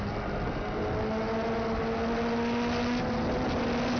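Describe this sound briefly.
A motorcycle at speed on a race track, heard from on board. The engine note rises and falls over and over as the rider opens and closes the throttle through the corners, under heavy wind noise on the microphone.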